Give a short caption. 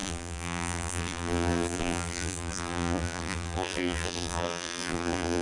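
Close-miked eating sounds: chewing a soft, sauce-soaked food.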